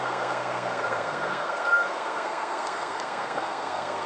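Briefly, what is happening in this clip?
Live-steam scale-model steam locomotive standing with a steady hiss of steam.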